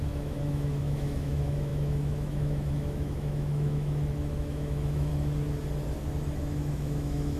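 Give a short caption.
Steady low mechanical hum holding one pitch throughout, like an idling engine or machinery running nearby, over a low rumble.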